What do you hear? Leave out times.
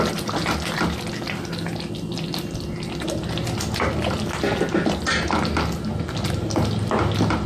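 A spatula stirring thick tomato chutney in a metal kadai, scraping and clicking against the pan at uneven intervals. Under the stirring, the simmering sauce sizzles steadily.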